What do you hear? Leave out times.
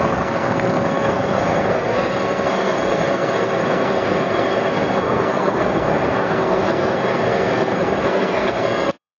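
Fire hose nozzle flowing a steady stream of water, with the fire engine's pump running.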